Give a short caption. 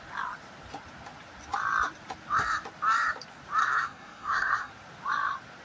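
A crow cawing.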